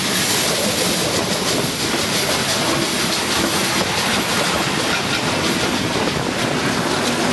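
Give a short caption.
A steam locomotive working a train past at close range, its exhaust chuffing in a steady rhythm.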